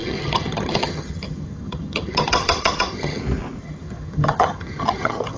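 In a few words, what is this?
oil filler cap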